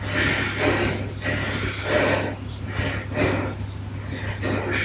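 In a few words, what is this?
breathing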